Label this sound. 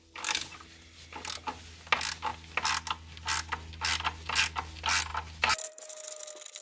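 ratchet wrench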